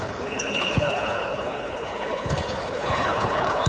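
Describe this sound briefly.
Indoor volleyball rally on a sports court: sneakers squeaking on the floor in short high squeals, sharp knocks of the ball being hit, and players' voices calling in the background of a large hall.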